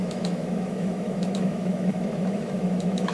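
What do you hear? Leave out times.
Scattered small clicks and scrapes of hands working on a homemade wooden fork, over a steady low hum.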